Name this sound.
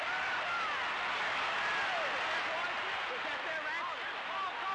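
crowd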